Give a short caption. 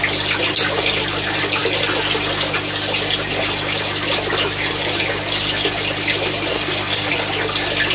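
Koi pond water splashing and trickling steadily, with koi splashing at the surface around a hand held in the water. A low steady hum lies beneath.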